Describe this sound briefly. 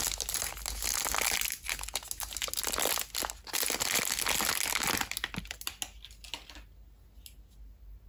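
Clear plastic film wrapper being crinkled and torn off a bar of soap.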